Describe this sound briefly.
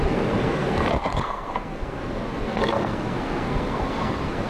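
Sea waves washing in a steady surf.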